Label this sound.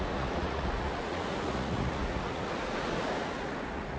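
ocean surf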